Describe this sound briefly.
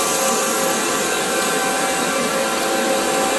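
Steady whirring hum of running shop machinery: many faint steady tones over an even hiss.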